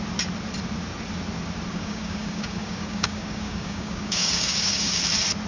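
Wire-feed (MIG) welder laying a short tack weld: one burst of hiss lasting about a second, starting a little past the middle, over a steady low hum, with a few faint clicks before it.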